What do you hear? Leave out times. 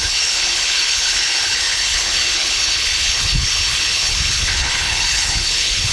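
Freight train covered hopper cars rolling slowly past on the rails, a steady hiss with some high steady tones over an uneven low rumble.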